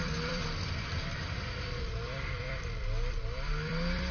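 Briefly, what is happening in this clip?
Ski-Doo Summit 600R E-TEC snowmobile's two-stroke twin running at a steady cruising pace, its pitch wavering slightly.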